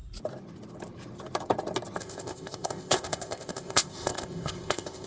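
Small paintbrush scrubbing dust out of an opened power screwdriver's housing: a quick, scratchy patter of bristle strokes with a few sharper clicks.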